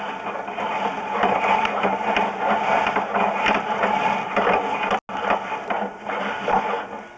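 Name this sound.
sewer camera reel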